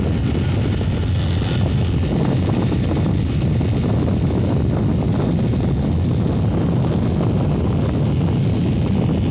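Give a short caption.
Steady, heavy wind noise on the microphone from riding a moving motorcycle through strong wind, with the motorcycle's running blended underneath.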